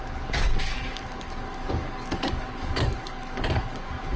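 Cast-iron bench vise being tightened on a hydraulic steering cylinder: a series of metal clunks and scrapes as the handle is worked, the loudest about half a second in, with five more spaced through the rest.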